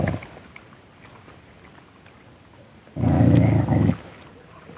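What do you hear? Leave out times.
A dog growling over a shared pile of tortillas, guarding the food from the other dogs. There are three growls.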